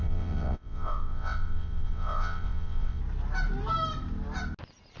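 Canada geese honking, about six short calls, over the steady low hum of a car's engine.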